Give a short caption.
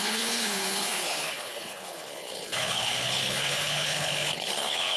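Chainsaw fitted with a debarking head stripping bark from a poplar log.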